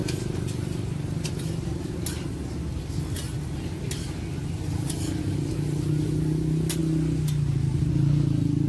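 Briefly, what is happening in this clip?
Busy street food market ambience: crowd voices over a steady low rumble, with food sizzling and frying at the stalls and scattered clicks and clatter.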